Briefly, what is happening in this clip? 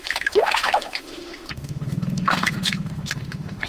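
Hands splashing and sloshing through shallow muddy water while groping for fish, in irregular loud bursts.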